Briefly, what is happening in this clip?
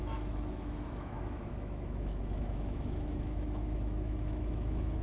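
Scania OmniCity bus's diesel engine running as the bus drives along, heard from inside the saloon.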